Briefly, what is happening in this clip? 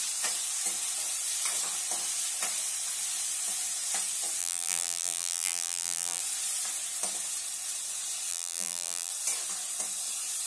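Diced potatoes and green chillies sizzling in hot oil in a steel kadhai, with a steel ladle scraping and clinking against the pan as they are stirred.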